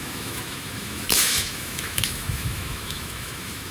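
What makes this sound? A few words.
air pistol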